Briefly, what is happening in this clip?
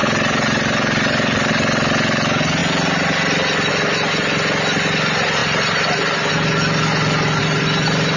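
Greaves MK12 mini petrol engine, freshly rebuilt with new piston rings, running steadily and driving a concrete needle vibrator. Its pitch shifts slightly a few times.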